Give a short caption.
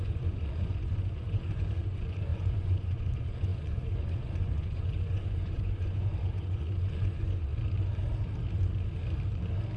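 Steady low rumble of air buffeting the camera microphone, with tyre noise, while a bicycle is ridden along a path.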